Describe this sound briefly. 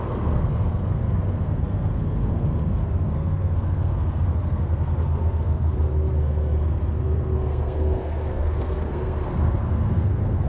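Steady wind buffeting the microphone: a loud, constant low rumble with no break.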